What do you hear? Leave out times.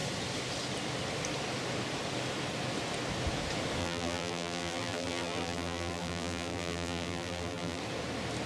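Steady outdoor background noise.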